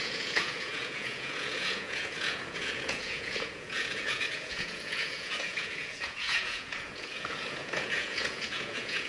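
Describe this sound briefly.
Skateboard wheels rolling over pavement: a steady rolling hiss with a constant patter of small clicks and rattles.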